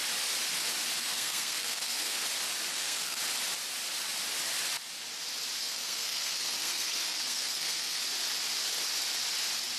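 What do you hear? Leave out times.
Small waterfall pouring steadily over cave flowstone.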